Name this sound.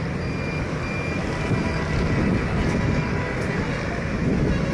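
road traffic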